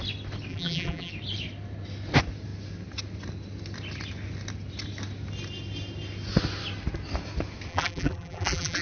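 Footsteps and handling knocks on a concrete rooftop as the filmer walks between pots, the sharpest knock about two seconds in. Birds chirp faintly in the background, over a steady low hum.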